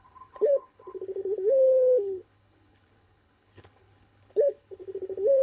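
Puter pelung (ringneck dove) cooing twice. Each call opens with a short rising note, runs into a fast rolling trill, then holds one long coo that drops in pitch at the end.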